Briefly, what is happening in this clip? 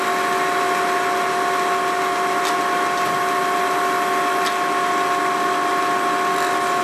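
Vertical milling machine running steadily.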